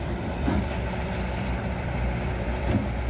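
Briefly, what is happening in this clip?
Diesel engine of a Bobcat S530 skid steer loader (48 hp) running steadily as the machine works its loader arms and drives, with a few short clunks scattered through.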